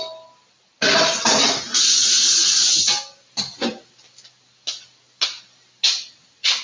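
Kitchen cookware being handled: a loud clatter of pots and utensils about a second in, a second of steady rushing noise, then a string of separate clinks and knocks.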